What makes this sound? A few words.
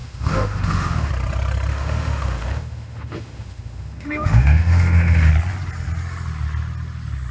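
4WD engine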